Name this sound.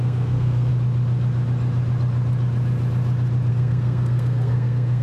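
boat engine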